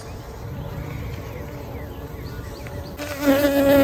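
A honeybee defending its hive buzzes close to the microphone. A loud, steady, pitched buzz starts about three seconds in.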